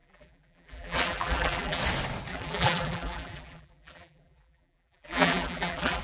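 Rustling and crinkling of a mulmul cotton saree and the newspaper folded inside it as the cloth is unfolded and spread out by hand. The rustling comes in two bouts: the first starts about half a second in and lasts about three seconds, and the second begins near the end.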